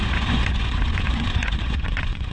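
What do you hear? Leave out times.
Cigar-style Powerplay powerboat running flat out at about 70 mph: a deep engine drone mixed with heavy wind buffeting on the microphone and repeated knocks from the hull slamming across the chop.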